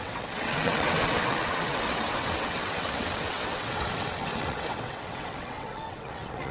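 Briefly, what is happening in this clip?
Ocean surf breaking on a sandy beach.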